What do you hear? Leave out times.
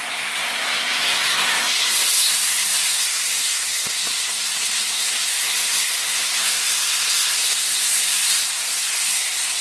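Bachmann HO-scale model train running at full speed around an oval of track: a steady hissing whir of the locomotive's motor and the wheels on the rails, louder each time it passes close by.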